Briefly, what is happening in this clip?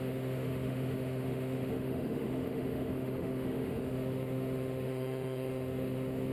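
Butterfly Monarch gyroplane's engine and propeller running steadily at cruise power in flight, heard from a camera on the aircraft.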